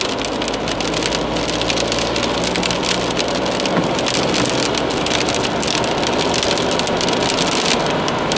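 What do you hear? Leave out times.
Inside a BMW 320d's cabin on a wet road in the rain: raindrops hitting the windscreen and roof over tyre hiss and the hum of its four-cylinder diesel, growing louder as the car picks up speed.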